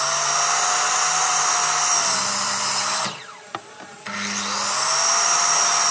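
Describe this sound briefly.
Electric miter saw running in repeated runs while crosscutting pine blocks.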